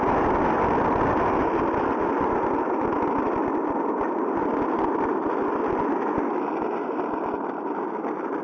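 Small hard wheels of a homemade scooter cart rolling fast over rough asphalt while it is towed, a loud, steady rumbling roar that fades over the last couple of seconds as the cart slows.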